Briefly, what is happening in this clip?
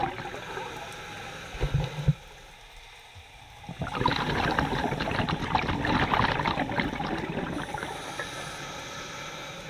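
Scuba diver breathing through a regulator underwater.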